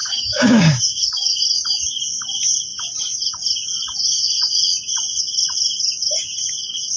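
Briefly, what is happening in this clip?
Night insect chorus: crickets trilling steadily in several high pitches.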